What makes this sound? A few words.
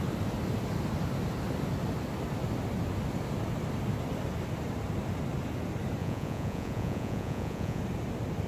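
rushing water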